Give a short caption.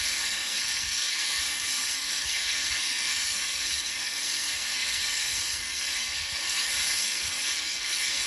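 Oxy-acetylene torch with a scarfing tip giving a steady, unbroken hiss as its oxygen jet gouges weld off steel, blowing out the molten metal to separate the weld from the base plate.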